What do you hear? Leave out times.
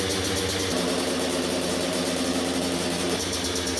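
Kawasaki KX112 two-stroke dirt bike engine idling.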